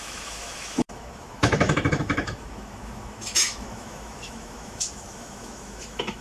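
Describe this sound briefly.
Kitchen cookware sounds over a faint steady hiss.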